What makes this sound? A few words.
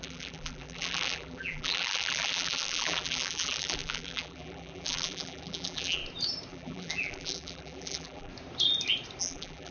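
parchment paper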